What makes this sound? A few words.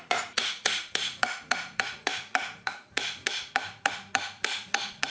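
rasp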